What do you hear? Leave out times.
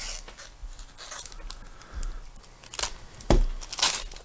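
A sealed trading-card pack's wrapper being torn open by hand: a run of ripping and crinkling noises.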